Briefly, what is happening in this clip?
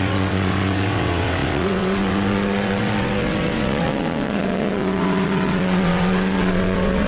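Supercharged 6.2-litre LT5 V8 on open headers, running under full load on an engine dynamometer, with its revs climbing steadily through a dyno pull.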